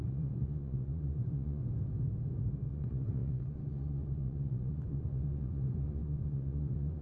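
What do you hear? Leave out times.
Steady low roar inside the cabin of an Embraer 190 airliner climbing after takeoff: its two GE CF34-10E turbofan engines and the air rushing past the fuselage.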